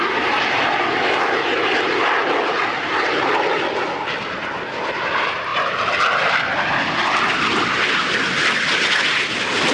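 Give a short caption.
Jet noise from an F/A-18 Hornet's twin turbofan engines during a display pass.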